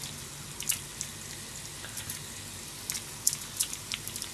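Garlic frying in oil in a frying pan on low heat: irregular small crackles and pops of spitting oil over a steady low hum.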